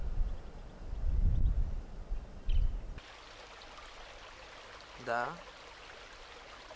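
Loud, gusty low rumble, like wind buffeting the microphone, stops suddenly about three seconds in. It gives way to a quiet, steady rush of running water, with one short rising call about five seconds in.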